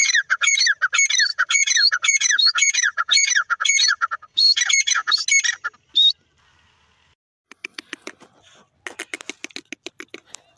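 Grey francolin calling: a loud series of shrill, repeated notes, about two a second, running into a few harsher notes around four and a half to five and a half seconds in. After a short pause, a quieter run of rapid clicking sounds.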